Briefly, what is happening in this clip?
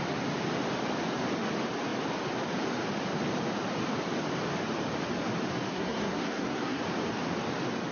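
Steady rush of a wide waterfall in heavy flow, the water crashing onto a rocky ledge below.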